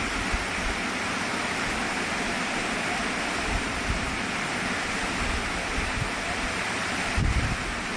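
Steady background noise with no speech, broken by a few low thumps; the loudest thump comes near the end.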